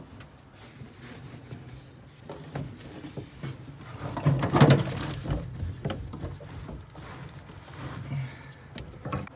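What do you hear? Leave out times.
Car carpet being pushed and smoothed into the floor pan around a loose wiring harness.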